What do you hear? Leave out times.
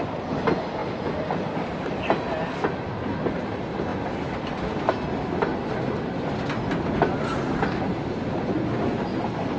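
Passenger excursion train rolling past, its wheels clicking rhythmically over the rail joints under a continuous rumble.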